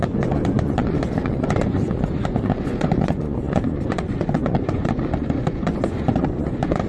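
Fireworks display: a dense, rapid run of sharp cracks and pops from many shells bursting at once, over a steady low background noise.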